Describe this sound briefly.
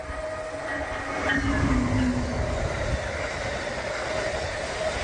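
Electric passenger train passing close by: wheels running over the rails with some wheel squeal, rising to a peak and easing off.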